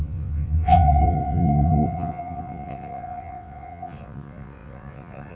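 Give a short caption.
Japanese whistling arrow (kaburaya) loosed from a bamboo longbow.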